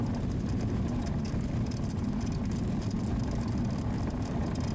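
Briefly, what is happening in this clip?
Cessna 172's engine and propeller droning steadily on the landing approach, heard from inside the cabin.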